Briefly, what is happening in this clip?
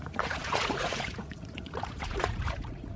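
Hands sloshing and splashing in shallow muddy water, in several bursts, as a person gropes through the mud and wades.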